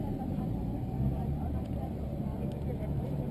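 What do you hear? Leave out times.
Steady jet aircraft noise on an airport apron: a low rumble with a thin, even whine, and crowd chatter underneath.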